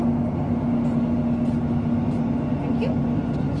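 Class 156 'Super Sprinter' diesel multiple unit's underfloor Cummins diesel engine running, heard from inside the carriage as a steady low rumble with a constant hum.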